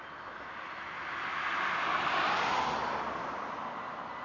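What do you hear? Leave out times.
A car driving past on the road.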